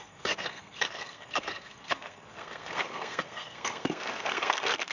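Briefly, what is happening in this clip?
A hand tool digging and scraping in dry, crumbly soil inside a small hole.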